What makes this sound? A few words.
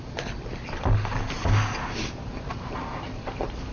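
noodle slurping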